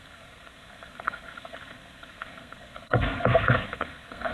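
Kayak paddling on water: faint small drips, then a brief cluster of three or four sharp splashing strokes about three seconds in.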